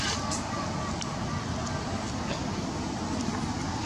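Steady low rumble of road traffic with a few faint clicks.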